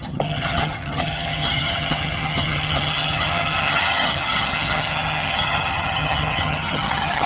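Steady outdoor background noise, with a few sharp plastic clicks near the end as a toy RC monster truck is picked up and handled.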